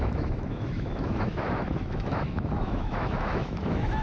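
Wind rushing over the microphone of a downhill mountain bike at speed, with the tyres and bike rattling over a rough dirt trail. The rush is steady, with a few short surges of hiss.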